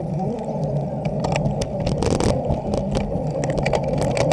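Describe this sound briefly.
Riding noise picked up by a bicycle-mounted action camera: a steady rolling and rushing sound with rattles. Sharp knocks and clatter come in the later part, one louder than the rest.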